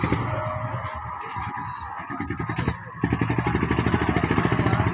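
Small boat engine running with a fast, even putter, getting louder about three seconds in.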